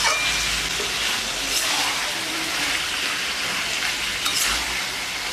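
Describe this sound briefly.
Chicken pieces sizzling in a pan of onion and spice masala as they are stirred, with a spatula scraping and clicking against the pan now and then.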